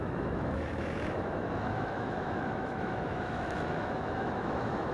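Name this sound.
wind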